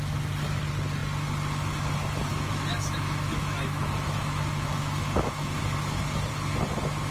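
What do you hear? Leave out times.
Tuk-tuk's small engine running at a steady pace while riding in the passenger cab, a low even hum with road noise.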